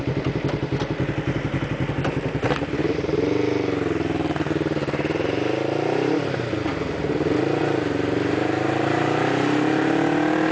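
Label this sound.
motorcycle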